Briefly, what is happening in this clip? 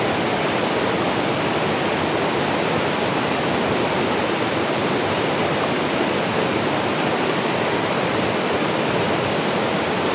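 Shallow, fast river rushing over rocks.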